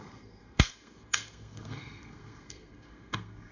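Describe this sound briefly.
Plastic toy excavator and interlocking plastic building blocks knocking and clattering on a wooden tabletop as they are moved by hand.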